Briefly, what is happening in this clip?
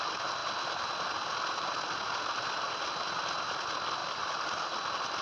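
Tubewell water gushing steadily from an outlet pipe and pouring into a concrete tank, a constant rushing splash with a thin, steady high whine alongside it.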